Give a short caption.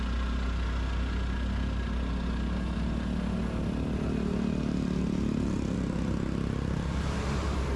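FAW JH6 heavy tractor truck's diesel engine idling steadily, a loud low even hum heard close to the grille.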